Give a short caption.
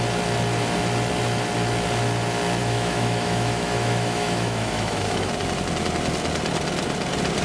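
The Lazair ultralight's twin 9.5 hp Rotax two-stroke engines running at taxi power on the grass.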